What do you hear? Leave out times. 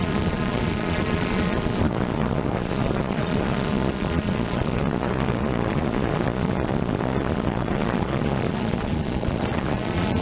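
Multirotor drone's motors and propellers buzzing steadily, heard through its own onboard camera, with pitched whine that shifts and fades in and out as the motors change speed.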